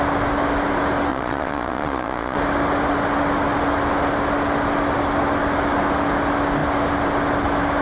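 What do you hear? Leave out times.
Steady background hiss with a constant low hum running under it, unchanging throughout.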